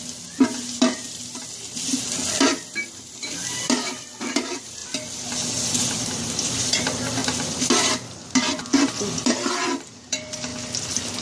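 Sliced onions sizzling in hot oil in a steel pot as they start to fry for browning, while a spatula stirs them, knocking and scraping on the metal in irregular sharp clacks.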